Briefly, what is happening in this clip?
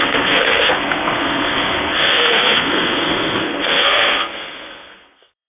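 Pug breathing noisily.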